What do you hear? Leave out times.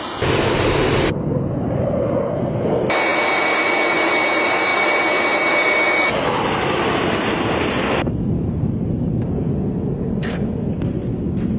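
A string of military sounds.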